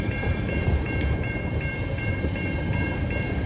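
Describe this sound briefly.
Loaded container wagons of a Tasrail freight train rolling past at steady speed, with a continuous rumble of wheels on rail. Over it the level-crossing warning bell rings steadily.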